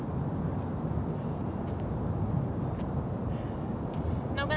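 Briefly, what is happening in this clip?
Steady outdoor background noise, an even rumble and hiss with no clear pattern.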